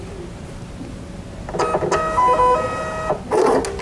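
Label printer feeding out a check-in label. A whining motor that steps between pitches runs for about a second and a half, then a loud clack, likely the cutter, near the end.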